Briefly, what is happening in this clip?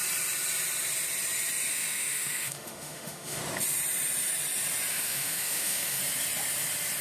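JS 600A automatic rigid-box gluing machine running.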